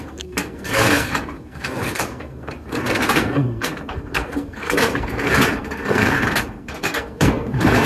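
A corrugated fibre-cement roofing sheet scraping and rubbing over wooden rafters as it is pushed up into place. The sound comes in repeated rough bursts with a few sharp knocks.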